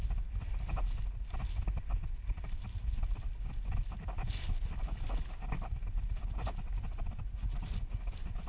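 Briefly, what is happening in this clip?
Wind buffeting the microphone as a bicycle is ridden along a paved road, a steady low rumble, with the bike rattling and clicking over the asphalt.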